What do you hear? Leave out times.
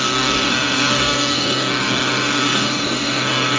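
AC TIG welding arc buzzing steadily as a bead is laid on cast aluminium.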